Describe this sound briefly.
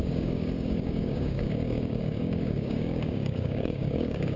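Motocross bike engine heard from a camera mounted on the bike, running hard under load while riding the track, its pitch rising and falling as the throttle is worked.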